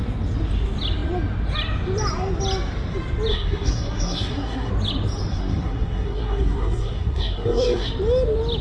Schinkestr., Neukölln, Berlin - playground, sunday afternoon
playground between Schinkestr. and Maybachufer, within a quite typical berlin backyard (Hinterhof) landscape, warm spring sunday afternoon.
(tech: SD702 Audio technica BP4025)